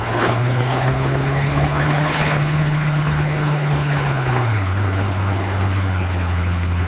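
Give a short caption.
Car engine running at steady cruising revs over a constant rush of wind and road noise, picked up by a camera on the car's bonnet.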